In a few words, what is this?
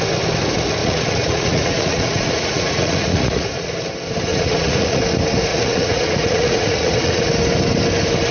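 electric scooter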